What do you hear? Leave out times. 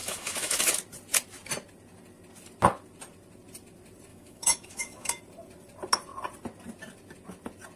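Metal spoon scraping and clinking against bowls as flour is scooped and weighed, with scattered knocks of glass and china dishes set down on the counter.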